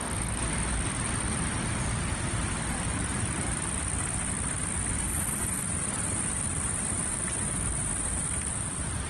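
A chorus of meadow insects trilling in one steady, high-pitched band, with a low rumble underneath.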